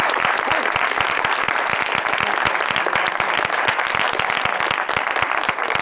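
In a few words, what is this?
applause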